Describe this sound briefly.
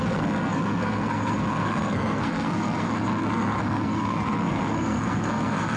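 Military transport helicopter hovering, its rotors and turbines running loud and steady with a constant low hum.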